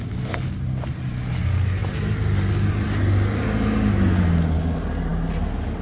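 A car driving past, growing louder to a peak about three and a half seconds in, its engine pitch dropping as it goes by, then fading.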